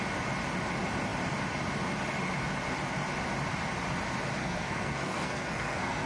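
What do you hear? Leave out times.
Passenger train running at speed, heard from inside its last carriage: a steady rush and rumble of wheels on rail with a few faint steady whining tones above it.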